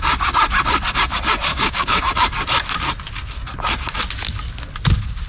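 Hand saw cutting through a pine trunk with quick back-and-forth strokes, steady for about three seconds, then slowing to a few scattered strokes. A heavy thud comes about four and a half seconds in.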